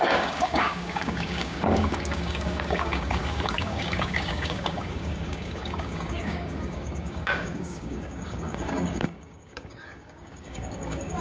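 Water poured in a steady stream into a pot of hot curry masala to make the gravy, with a few sharp knocks along the way; the pouring stops about nine seconds in.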